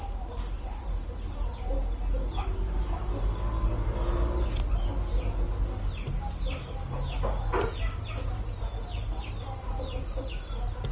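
Chickens chirping and clucking in the background: many short, falling chirps over a steady low hum. A few sharp clicks come through, the loudest about seven and a half seconds in, as a plastic pry tool works around the opened phone's frame.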